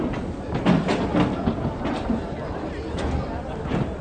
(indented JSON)
{
  "title": "beijing, forbidden city",
  "date": "2010-04-07 16:34:00",
  "description": "forbidden_city, leaving, people",
  "latitude": "39.91",
  "longitude": "116.39",
  "altitude": "53",
  "timezone": "Asia/Shanghai"
}